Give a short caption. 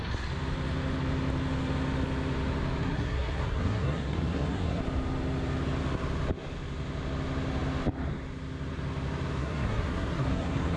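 Diesel truck engine idling with a steady low hum, with a few sharp knocks scattered through.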